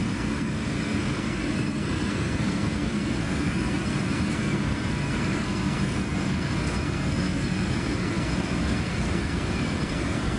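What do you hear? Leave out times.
Cabin noise of a Boeing 787-9 taxiing: a steady low rumble from its GEnx-1B engines at taxi power.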